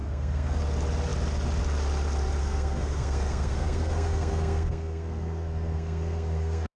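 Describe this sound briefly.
Outboard motor of an inflatable boat running steadily under way, its tone shifting slightly a few times.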